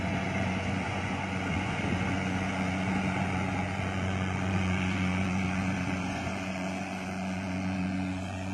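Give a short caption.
Kubota DC-70 combine harvester's diesel engine running steadily while it harvests rice: a low, continuous drone with a mechanical whir over it, dipping slightly in pitch a couple of times.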